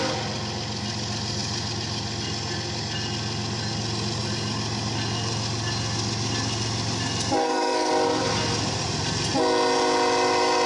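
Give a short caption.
Canadian Pacific GE ES44AC diesel locomotive approaching with its engine running, growing louder as it nears.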